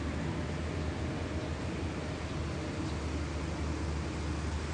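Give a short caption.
Diesel passenger train moving slowly alongside the platform: a steady low engine drone, with hissing wheel-and-rail noise swelling up a few times.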